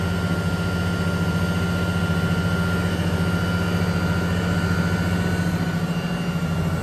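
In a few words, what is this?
paver engine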